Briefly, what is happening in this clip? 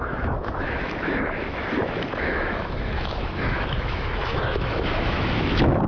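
Surf whitewater rushing and splashing over a surfboard-mounted camera, with wind on the microphone.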